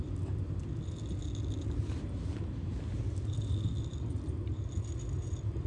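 Steady low rumble with light rattling and scraping over it.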